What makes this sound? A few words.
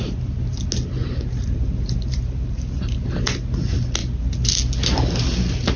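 hair accessories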